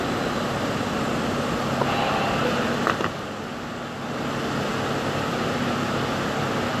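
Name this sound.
ventilation fan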